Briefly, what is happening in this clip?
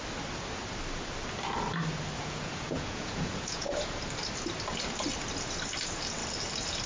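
Water poured from a stainless steel thermal jug into the plastic water tank of a Melitta Look Therm Timer filter coffee machine, after a few light clicks and knocks of handling.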